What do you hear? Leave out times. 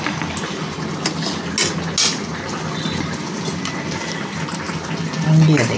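A metal spatula stirring jackfruit curry in an aluminium kadai, with a few sharp clicks of metal against metal.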